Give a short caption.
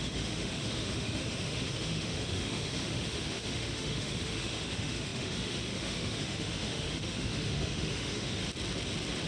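Heavy rain drumming on a Mahindra Scorpio SUV's roof and windscreen, heard from inside the cabin as a steady rush, mixed with the vehicle running and its tyres on the wet road.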